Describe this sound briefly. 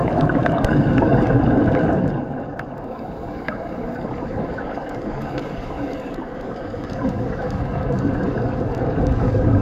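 Underwater sound of scuba diving heard through the camera housing: a diver's exhaled regulator bubbles gurgling in surges, over a steady low hum.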